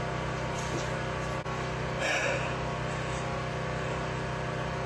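A steady low hum made of several even tones, with one short soft noise about two seconds in.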